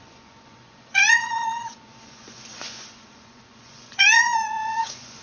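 Blue point Siamese cat meowing: a brief call right at the start, then two long, level-pitched meows about three seconds apart.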